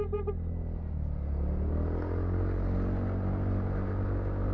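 Scooter engine running under the rider, pulling up through the gears with its pitch rising from about two seconds in. Wind rumbles on the helmet-mounted microphone. A horn gives about five quick toots right at the start.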